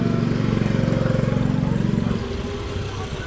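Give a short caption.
Busy market-street ambience: scattered voices of people and small motorbike engines.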